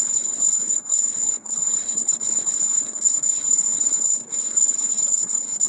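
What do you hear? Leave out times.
Small Monarch metal lathe running with a turbocharger exhaust housing spinning in its chuck: a steady high-pitched whine over an even running hum.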